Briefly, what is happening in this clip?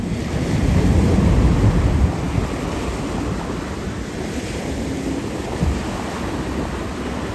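Wind buffeting the microphone over rushing water and surf, as if from a moving jet ski.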